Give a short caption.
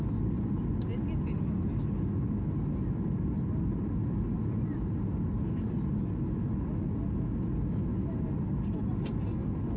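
Cabin noise of a Ryanair Boeing 737 on final approach: a loud, steady low drone of engines and airflow heard from a window seat over the wing.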